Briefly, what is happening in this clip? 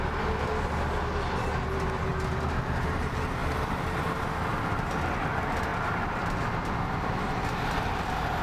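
Cabin noise of a LiAZ-5256.13 city bus driving at highway speed: a steady low engine drone mixed with tyre and road noise. A faint whine slowly shifts in pitch.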